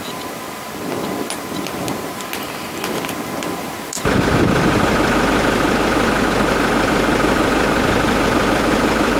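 Scattered sharp clicks over a low background, then, starting abruptly about four seconds in, a vehicle engine running steadily with a low hum.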